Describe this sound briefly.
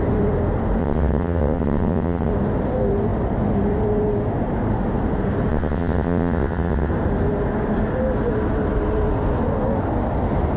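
Feral European honeybees buzzing at their nest in a tree hollow: bees flying close by pass as wavering hums over a steady low rumble.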